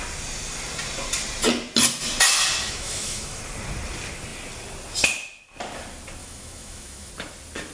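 Short hisses of compressed air from an air nozzle blowing the reverse clutch piston out of its bore in a Ford 4R100 transmission case, mixed with sharp metallic clicks and clanks of the parts. The strongest hisses come about a third of the way in and just past the middle.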